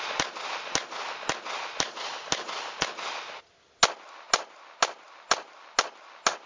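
9mm Glock 19 pistol fitted with a GSOD compensator, fired in rapid strings of about two shots a second, some fourteen shots in all, with a brief break just before the middle.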